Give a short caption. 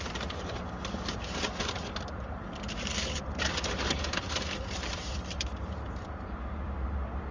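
Low steady rumble of traffic and an idling car, heard from inside the car.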